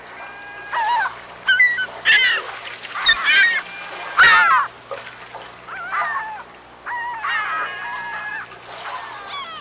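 Birds calling: a string of short, loud, pitched calls, several falling in pitch, with one longer held call near the end, over a faint steady low hum.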